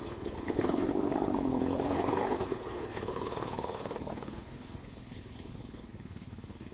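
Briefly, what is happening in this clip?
KTM 250SX two-stroke dirt bike engine running at idle.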